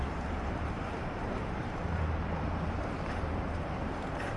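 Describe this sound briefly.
Busy city street ambience.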